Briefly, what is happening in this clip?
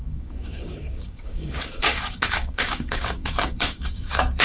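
A deck of oracle cards shuffled by hand.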